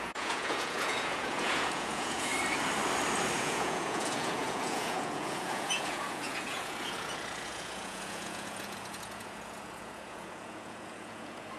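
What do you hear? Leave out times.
Heavy diesel cargo trucks driving on the road amid traffic noise.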